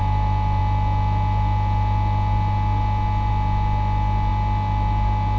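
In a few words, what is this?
electrical hum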